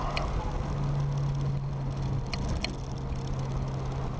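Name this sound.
car engine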